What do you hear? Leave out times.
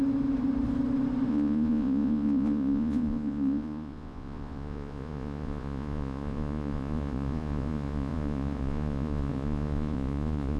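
Airbus A220's Pratt & Whitney PW1500G geared turbofan engines heard from inside the cabin.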